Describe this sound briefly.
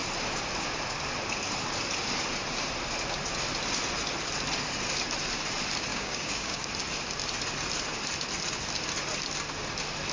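Steady factory-floor machinery noise from working presses and vibratory bowl feeders: a dense, continuous patter of many small metallic ticks over a faint low hum.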